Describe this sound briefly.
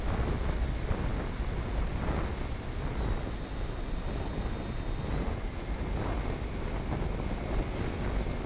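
Twin 70 mm electric ducted fans of an RC F-22 jet heard from an onboard camera: a high whine that steps up and down in pitch with throttle, over heavy wind rush on the microphone.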